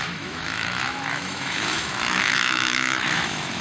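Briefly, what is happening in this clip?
Motocross dirt-bike engines revving hard and shifting as riders race past, the pitch climbing and dropping with each throttle change.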